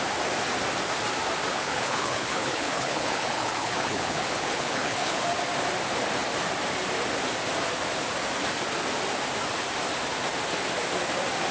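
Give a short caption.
Steady rush of falling water, as from a waterfall in a zoo's indoor rainforest exhibit.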